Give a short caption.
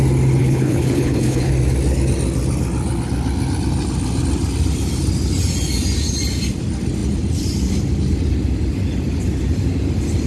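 Alstom diesel-electric locomotive hauling a container freight train comes toward the listener.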